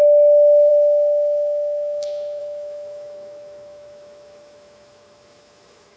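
A single bowed vibraphone note rings on and slowly dies away to nothing over about five seconds. There is one faint tick about two seconds in.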